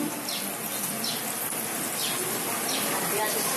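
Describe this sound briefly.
Sugar syrup boiling in an aluminium pot with a steady bubbling sizzle.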